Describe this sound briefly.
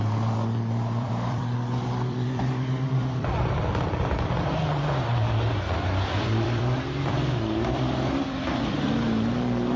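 Truck engine running.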